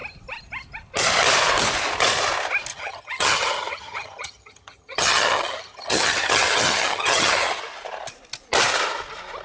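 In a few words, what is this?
shotgun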